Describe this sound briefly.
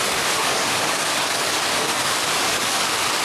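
Small river cascade rushing steadily over rocks: a constant, even roar of falling water.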